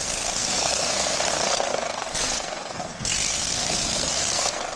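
Rotary engine of a First World War-type biplane running on the ground. The sound drops back twice and picks up again.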